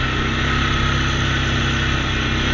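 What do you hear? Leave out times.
ATV engine running steadily as the machine is ridden along a rough dirt trail.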